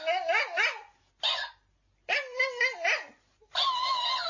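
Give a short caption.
Shiba Inu dog yowling and whining in a warbling 'talking' voice: four drawn-out calls whose pitch wavers up and down.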